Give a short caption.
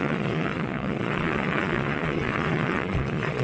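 Steady rush of wind buffeting the microphone while riding a bicycle at speed, with no distinct events.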